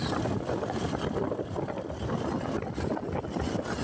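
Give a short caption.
Motorcycle tricycle (motorcycle with sidecar) engine running steadily while riding along a street, heard from the sidecar, mixed with a continuous rush of wind and road noise.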